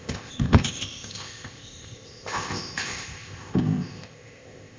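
Badminton doubles rally: several sharp racket strikes on the shuttlecock and players' feet thumping on the wooden court floor over the first four seconds, the loudest impact near the four-second mark.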